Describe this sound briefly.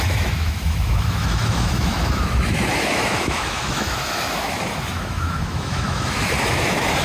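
Small waves washing in and out on a sandy shore.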